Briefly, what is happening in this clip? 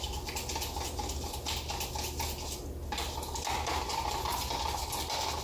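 Acrylic paint being stirred in a cup.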